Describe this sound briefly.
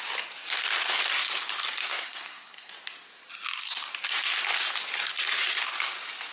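Close-up crinkling of a small plastic snack wrapper handled in the fingers.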